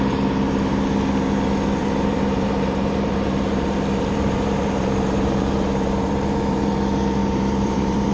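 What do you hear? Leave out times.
Radio-controlled rock crawler's electric motor and gearbox whining steadily while it drives, heard up close through the truck-mounted camera.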